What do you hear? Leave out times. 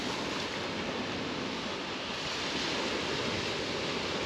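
Surf breaking and washing over a shingle beach, a steady rushing noise, with some wind buffeting the microphone.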